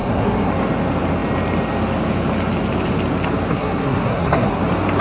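Caterpillar 320D excavator's diesel engine running steadily under load while the hydraulics raise and swing a full bucket, with a faint whine that fades about half a second in. A few faint clicks of stones come near the end.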